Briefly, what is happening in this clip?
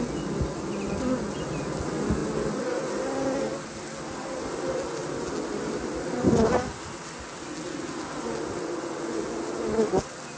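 Honey bees buzzing at a busy hive entrance: a steady hum of many wings.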